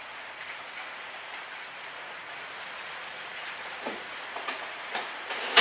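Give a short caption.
Stainless-steel sheet-metal cover being fitted onto a machine.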